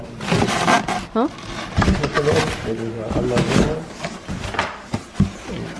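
Hands rubbing and scraping against the flaps inside a corrugated cardboard moving box, with short, uneven knocks and rustles of cardboard.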